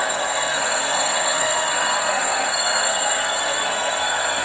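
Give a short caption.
Leafbike 48V 1500W direct-drive brushless rear hub motor spinning its bare 26-inch wheel with no load at about 71 km/h, its top speed. It makes a steady whir with several high, constant whining tones.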